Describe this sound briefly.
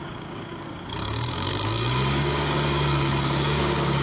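Kubota M6040 tractor's diesel engine running steadily as it drives a Maschio rotary tiller through a flooded paddy.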